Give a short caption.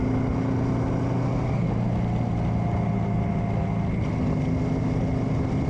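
Honda Africa Twin V-twin engine running at a steady road pace.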